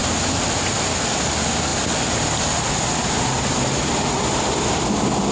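Steady outdoor background noise with a thin, steady high-pitched tone over it and a faint low hum coming and going; no distinct event stands out.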